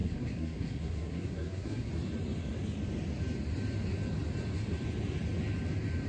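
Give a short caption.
Covered hoppers and tank cars of a mixed freight train rolling past: a steady, loud low rumble of wheels on rail, with a faint high steady tone above it.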